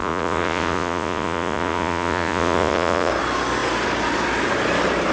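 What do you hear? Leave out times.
Motor scooter engine running on the move, its whine rising and falling again and again as the scooter speeds up and slows.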